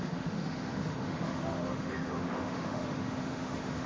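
Heavy armoured military vehicle's engine running steadily, with a steady low hum that becomes clearer about halfway through.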